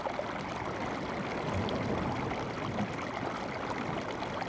磯崎村, Fengbin Township - Waves and tourists
Waves and tourists, Sound streams, Very Hot weather
Zoom H2n MS+XY
Hualien County, Fengbin Township, 花東海岸公路, August 2014